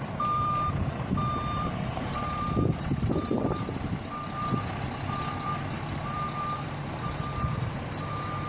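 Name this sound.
truck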